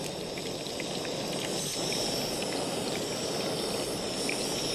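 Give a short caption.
Battered fish fillets sizzling and crackling in hot grapeseed oil in a frying pan on a gas canister camp stove, a steady hiss full of small pops. A few light knocks.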